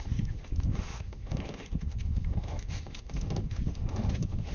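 Wind buffeting the microphone on a small boat at sea: a loud, uneven rumble with scattered light knocks.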